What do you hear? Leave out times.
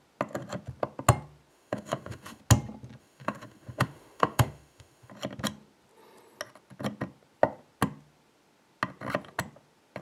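Pliers gripping and slipping on a small drilled metal plug in a lock cylinder held in a vise: irregular sharp metal clicks and short scrapes as the jaws catch and lose their hold, failing to pull the plug out.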